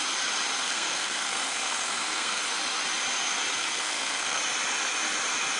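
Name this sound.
blowtorch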